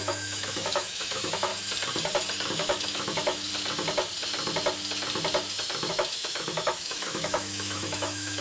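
Vibratory bowl feeders running: a steady electromagnetic hum with dense, irregular rattling and clicking of small parts shaking along the bowl's spiral track. The hum fades from about half a second in and comes back strongly near the end, while the rattling goes on throughout.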